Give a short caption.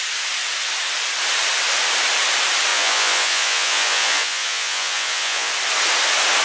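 Rushing, falling water of a waterfall and creek: a steady loud hiss with no low rumble, stepping up and down in level several times.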